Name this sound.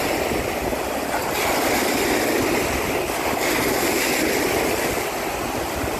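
sea waves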